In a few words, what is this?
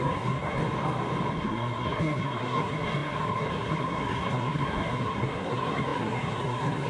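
subway train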